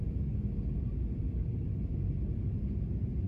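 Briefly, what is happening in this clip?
Steady low rumble of a jet airliner's engines and rushing air, heard from inside the passenger cabin on approach to landing.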